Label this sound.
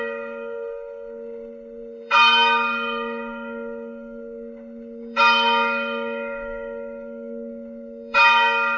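church bell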